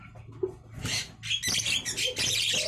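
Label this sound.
lovebird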